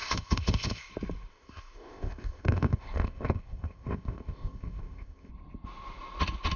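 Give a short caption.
Airsoft gas blowback guns firing.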